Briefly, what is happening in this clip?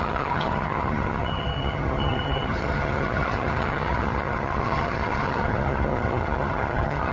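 Solaris Urbino 18 articulated city bus running steadily.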